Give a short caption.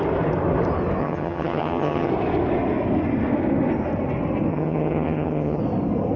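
Military jets in a formation flypast, a steady jet roar.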